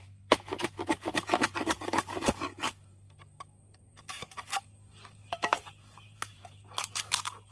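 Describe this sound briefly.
Machete blade striking a bamboo pole.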